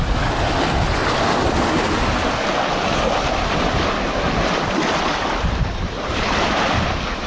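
Wind buffeting the microphone over steady sea and surf noise, with a heavy low rumble.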